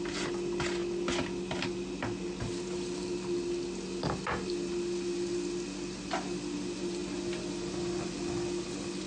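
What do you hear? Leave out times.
Chopped onions frying in oil in a nonstick skillet over a gas flame: a faint steady sizzle under a low hum.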